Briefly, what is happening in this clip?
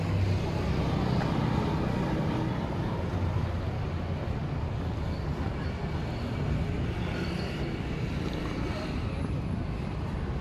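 Street traffic.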